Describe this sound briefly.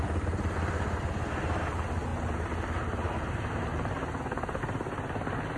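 Firefighting helicopter flying low overhead with a water bucket slung on a long line: a steady, loud rotor beat and engine drone throughout.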